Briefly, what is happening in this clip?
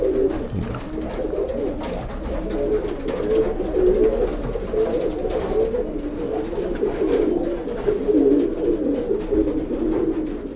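Domestic pigeons cooing steadily, one coo running into the next.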